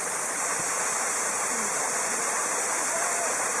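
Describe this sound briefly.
Geyser fountain's water jets spraying and splashing back into the rock basin.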